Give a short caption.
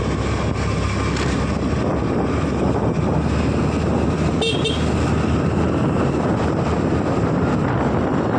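Scooter ride with a steady rush of wind and engine and road noise.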